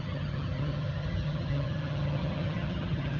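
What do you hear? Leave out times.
Diesel engine of a 2005 Blue Bird Vision school bus, heard from the driver's seat, running low and steady.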